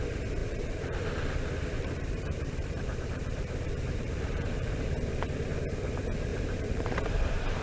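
Kawasaki Versys 650's parallel-twin engine running steadily while riding on a snowy road, a dense low rumble mixed with wind and road noise. A brief sharp sound near the end.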